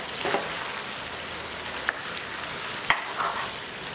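Chicken pieces sizzling in a non-stick pan as they are stirred with a spatula, with a steady frying hiss under a few sharp knocks of the spatula against the pan, the loudest a little after three seconds in.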